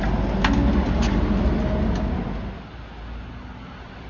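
City traffic noise: a steady low rumble of road vehicles with a few sharp clicks, dying away over the last two seconds.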